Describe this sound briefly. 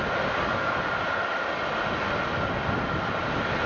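EP2D DC electric multiple-unit train approaching and running past at speed.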